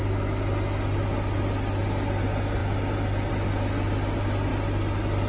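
Steady hum of a Heron 2.2 air conditioner and a microwave oven running together, a constant low drone with even fan noise over it.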